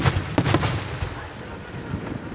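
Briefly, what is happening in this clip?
Senatore Fireworks aerial shells bursting in the night sky.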